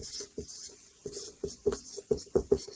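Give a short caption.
Marker pen writing on a whiteboard: a faint run of short, irregular strokes as the word is written.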